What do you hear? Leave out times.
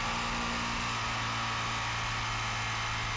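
Sport motorcycle engine running hard at high revs, heard from a low onboard camera with loud wind rush over the microphone.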